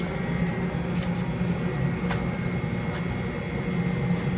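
Steady low mechanical hum with a thin, constant high whine over it and a few faint clicks.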